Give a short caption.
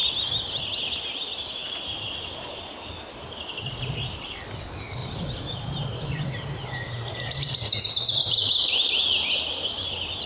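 Songbirds singing.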